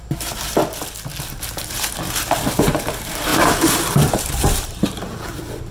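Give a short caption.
Unboxing an appliance: cardboard flaps and inserts handled and a plastic-bagged waffle maker pulled from its box, with rustling and crinkling of plastic and cardboard and scattered scrapes and knocks on the countertop.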